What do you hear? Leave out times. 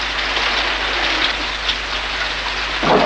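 Steady rain, with two long rolls of thunder.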